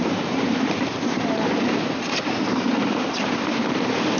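Dog sled moving over snow: a steady hiss of the runners, with a few faint clicks.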